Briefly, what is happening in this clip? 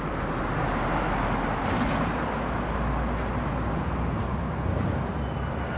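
Heavy road traffic with container trucks driving past, under a steady traffic roar.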